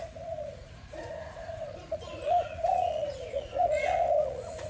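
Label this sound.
dove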